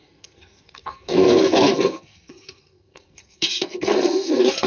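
A metal ladle scrapes and stirs thick khichuri in an aluminium pot, two long scraping strokes with a pause between them.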